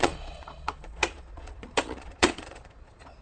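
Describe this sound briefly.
Plastic clips of an HP 20-c all-in-one's back cover clicking and snapping as the panel is pried loose.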